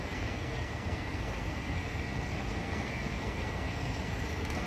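Steady low rumble of street traffic, with a thin, steady, high-pitched whine over it.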